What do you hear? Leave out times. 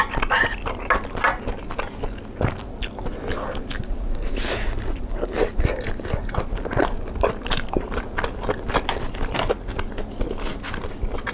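Close-miked eating sounds: wet chewing and mouth clicks throughout, with three louder slurps of noodles and broth from a soup spoon.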